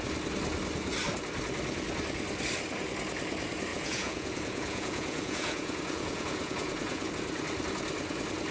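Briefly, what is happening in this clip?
Concrete mixer running steadily, its engine and turning drum making a continuous mechanical drone.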